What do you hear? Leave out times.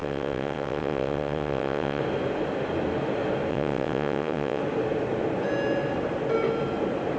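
MBTA Orange Line subway train running at speed, heard from inside a car: a steady rumble of wheels on rail that grows louder as the train enters a tunnel.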